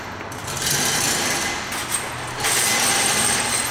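Hand chain of a manually operated roll-up steel warehouse door rattling through its hoist as it is pulled hand over hand, the door rolling up. The rattling comes in two long spells.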